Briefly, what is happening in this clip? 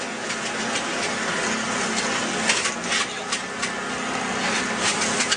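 Tree baler running with a steady motor hum, with scattered rustling and clicking as trees are pushed through its netting ring.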